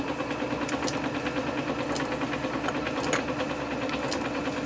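A workshop machine motor humming steadily with a fast, even pulse, with a few light clicks as metal parts are handled.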